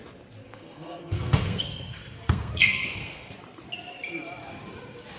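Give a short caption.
Indoor volleyball play on a wooden gym floor: a series of sharp smacks as the ball is hit and bounces, with players' voices and short high sneaker squeaks, all echoing in the hall.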